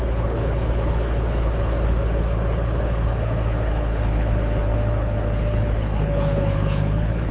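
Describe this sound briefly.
Bobcat skid-steer loader's diesel engine running steadily under load, its note shifting a few times as the loader lifts and moves.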